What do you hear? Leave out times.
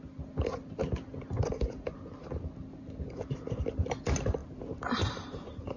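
Crinkling and rustling of plastic mail bags and handling knocks as the camera is picked up and set on a tripod.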